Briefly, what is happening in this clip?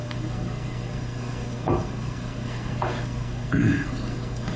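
Metal hand tools being handled at a milling machine while a tap and T-handle tap wrench are set up in the chuck for hand tapping: a handful of scattered clicks and knocks.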